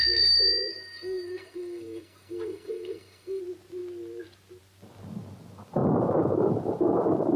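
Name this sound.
rain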